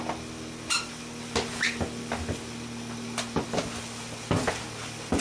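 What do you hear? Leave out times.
Irregular soft knocks and clicks, roughly a step's pace apart, from footsteps and the handheld camera moving through the rooms, over a low steady hum.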